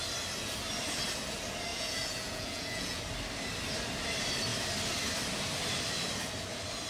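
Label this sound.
freight train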